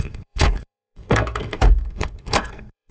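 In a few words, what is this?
cable plug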